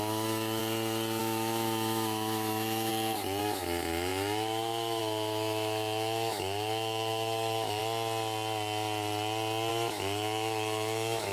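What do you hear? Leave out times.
Two-stroke chainsaw cutting wood at high revs.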